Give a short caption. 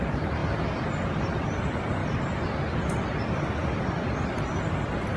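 Steady rushing background noise with no clear source, with a few faint high chirps and light clicks.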